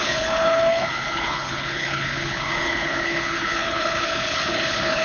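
Hydraulically driven knife-sharpening unit of a Fendt Tigo 90XR loader wagon running, its grinding discs rubbing against the knife bank: a steady, many-pitched whine over a rasping hiss, rising slightly as it gets up to speed at the start.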